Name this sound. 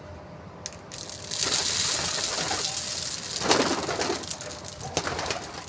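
pigeon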